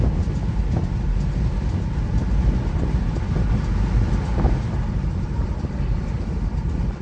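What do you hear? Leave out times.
Steady road and tyre rumble of a car at highway speed, heard from inside the cabin.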